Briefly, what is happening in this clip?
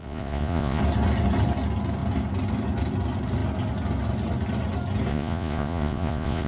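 Drag-racing '40 Willys gasser's engine running loud at the strip.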